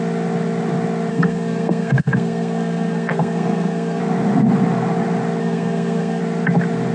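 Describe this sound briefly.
Steady electrical hum with several fixed pitches, the noise of a poor-quality microphone. About a dozen short, sharp clicks and taps from a computer mouse and keyboard are scattered across it.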